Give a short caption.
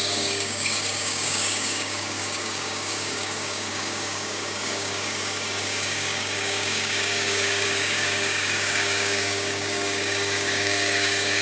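Shimpo RK10 electric potter's wheel running at a steady speed, its motor humming.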